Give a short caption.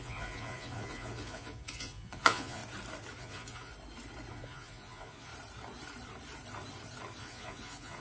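A metal spoon stirring thick vla custard sauce in an aluminium pot, scraping steadily around the pot.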